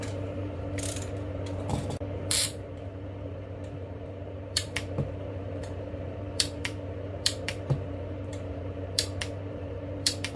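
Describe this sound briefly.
Test firings of a homemade battery spot welder switched by a motorcycle magnetic starter relay: a string of sharp clicks and snaps, many in quick pairs.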